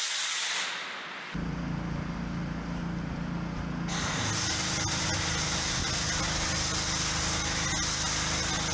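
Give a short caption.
Pressure washer running steadily with a foam cannon spraying, a hiss over the machine's hum.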